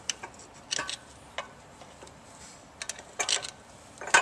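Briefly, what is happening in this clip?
Flat-blade screwdriver prying apart the two halves of a pump shaft coupling: irregular metal clicks, knocks and short scrapes.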